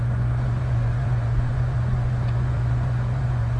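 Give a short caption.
Steady low hum with a faint hiss beneath it, unchanging throughout: background room tone with no distinct events.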